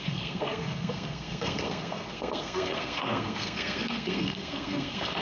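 Shoe heels clicking and knocking on a wooden stage floor, with scattered small knocks and faint murmuring voices over a low room hum in a hall; the loudest knock comes about two and a half seconds in.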